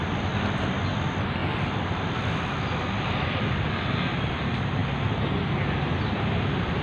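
Steady outdoor background noise, an even rushing sound with a low rumble and no distinct events.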